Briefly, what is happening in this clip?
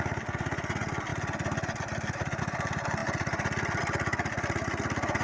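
Rasant walk-behind sickle-bar mower's engine running steadily under load as the mower cuts tall grass, with a rapid, even firing pulse.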